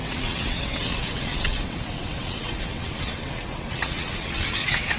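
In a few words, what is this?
RC car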